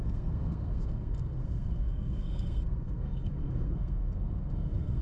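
Steady road and engine rumble of a moving car, heard inside the cabin.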